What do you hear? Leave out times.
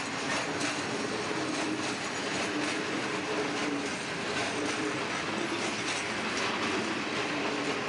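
Freight train of open-top wagons rolling past at close range: a steady rumble of steel wheels on rail, with many clicks as the wheels cross rail joints and a wavering whine from the wheels that comes and goes.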